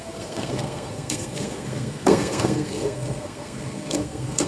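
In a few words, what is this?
skimmer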